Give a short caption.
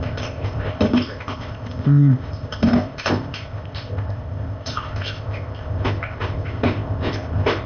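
Metal spoons clinking and scraping against bowls during a meal, in many short irregular clicks, over a steady low hum.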